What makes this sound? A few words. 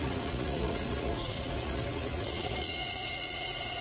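bandsaw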